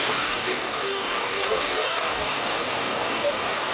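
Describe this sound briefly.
Electric hand mixer whipping egg whites into meringue in a plastic bowl.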